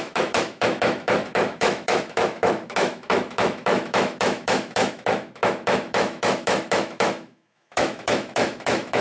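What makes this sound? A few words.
hammer tapping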